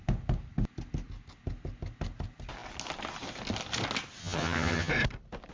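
A quick run of knocks and taps against the table, then a large sheet of printed paper being handled, rustling and crinkling for the last few seconds.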